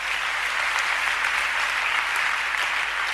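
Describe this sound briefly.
A large seated audience applauding.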